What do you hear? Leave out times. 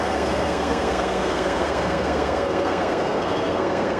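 MBTA HSP46 diesel locomotive running as it pulls its commuter coaches slowly past, loud and steady with several held whining tones over the engine noise.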